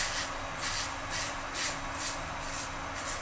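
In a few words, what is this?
razor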